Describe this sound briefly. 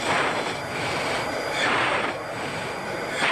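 Steady F-16 jet engine noise heard in the cockpit.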